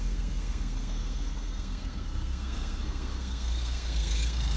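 Suzuki Jimny driving on the highway, heard from inside the cabin: a steady low engine and road rumble that swells a little near the end.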